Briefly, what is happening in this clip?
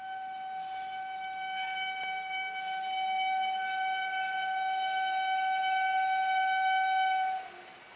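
Electric locomotive horn of an approaching Indian Railways passenger train, sounded as one long blast of a single steady pitch.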